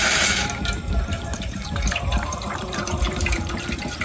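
Water being poured for tea: a steady pouring stream that stops about a second in, followed by light scattered drips.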